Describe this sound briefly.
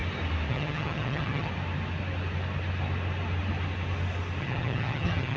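Loaded 12-wheel tipper truck's diesel engine pulling steadily as the truck wades through shallow muddy water, a deep, even drone.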